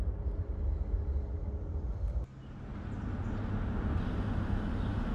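Car cabin noise, a steady low engine and road rumble, cuts off about two seconds in. It gives way to a car driving along a street, its engine and tyre noise growing louder as it approaches.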